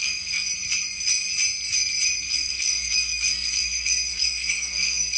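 Sleigh bells shaken in a steady rhythm, about four shakes a second, ringing bright and high.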